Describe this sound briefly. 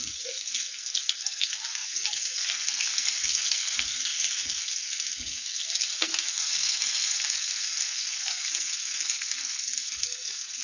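Sausages (smokies) sizzling in hot oil in a frying pan, the frying hiss getting louder as more sausages go in. Occasional sharp knocks and clicks from the sausages and metal tongs against the pan.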